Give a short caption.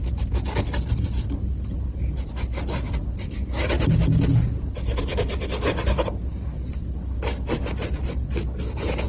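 Flat paintbrush scrubbing and dabbing acrylic paint onto a rough plaster-bandage textured canvas: faint, repeated rubbing strokes.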